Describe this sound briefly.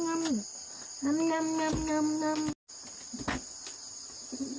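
Crickets chirring steadily at a high pitch.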